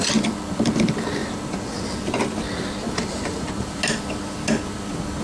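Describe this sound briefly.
Scattered light metal clicks and taps as an old chisel is set into the steel clamp of a sharpening-attachment holder and tightened with a screwdriver.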